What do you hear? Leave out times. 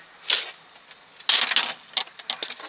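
Machete chopping and splitting green bamboo poles: irregular sharp strikes, some in quick runs, with the cracking of the bamboo as it splits.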